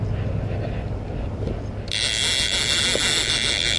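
A fishing reel being cranked fast, winding in line: a steady high-pitched whir that starts about halfway through and stops abruptly. The angler is reeling in to check a suspected bite.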